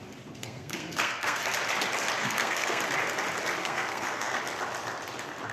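Audience applauding. The clapping starts suddenly about a second in, holds steady, then tapers off near the end.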